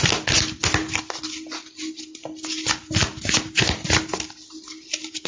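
A deck of tarot cards being shuffled by hand: a rapid, irregular run of short card flicks and slaps.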